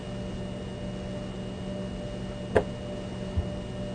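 Steady electrical hum of room tone, broken by one short click about two-thirds of the way through and a faint low thump soon after.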